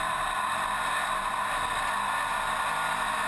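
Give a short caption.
Winged dirt-track modified's racing engine at full race speed, heard from inside the cockpit, its pitch rising and falling several times as the driver gets on and off the throttle.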